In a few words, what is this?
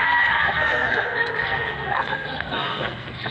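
chicken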